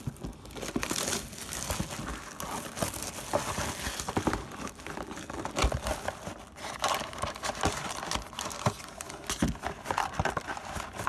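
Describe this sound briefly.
Plastic shrink wrap crinkling and tearing as it is peeled off a sealed trading-card box, with many small crackles and snaps.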